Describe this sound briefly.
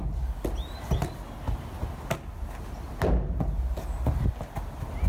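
Rugby ball spin-passed against a wooden shed wall: several sharp knocks of the ball striking the boards, with softer slaps of the ball being popped up and caught in the hands between them.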